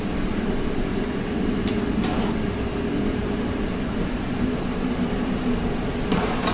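Steady hum of kitchen ventilation, with two brief clusters of light clicks and clinks, one about one and a half seconds in and one near the end.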